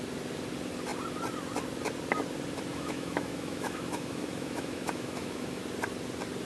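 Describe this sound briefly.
Kitchen knife chopping fresh herbs on a wooden cutting board.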